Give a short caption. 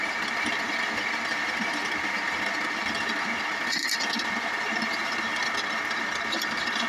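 Bench drill press running steadily, its bit boring into a wooden handle.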